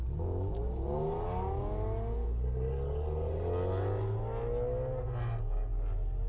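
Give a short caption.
Race car engine heard from inside the cabin at speed on a track.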